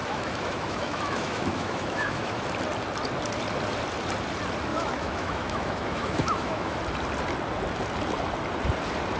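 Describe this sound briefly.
Low, steady wash of a calm sea against a rocky shore, with faint short chirps now and then.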